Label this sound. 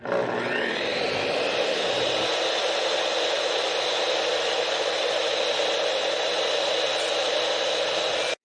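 tile saw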